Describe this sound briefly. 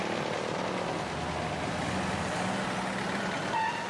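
Dense city traffic: the engines of buses, cars and motorcycles running in stop-and-go congestion.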